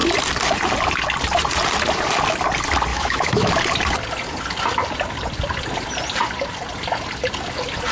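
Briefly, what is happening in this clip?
Kitchen knife cutting through a raw cabbage on a wooden cutting board: crisp crunching slices and repeated knocks of the blade on the board.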